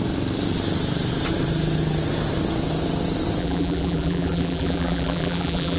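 Air compressor running steadily with a low hum, under the continuous hiss of a compressed-air paint spray gun spraying.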